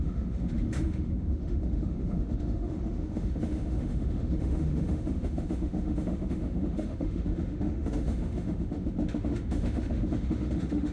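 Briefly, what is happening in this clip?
Freight train's tank cars and covered hoppers rolling steadily past: a continuous deep rumble of steel wheels on rail, with constant clicking and a few sharper clicks.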